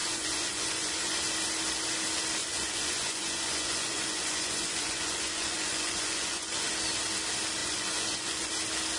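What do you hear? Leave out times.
Marinated chicken pieces sizzling in a hot stainless steel pan.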